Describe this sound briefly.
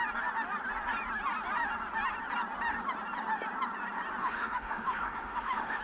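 A large flock of Ross's geese calling continuously: a dense, unbroken chorus of many overlapping honks.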